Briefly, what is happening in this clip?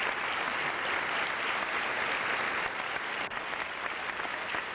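Audience applauding.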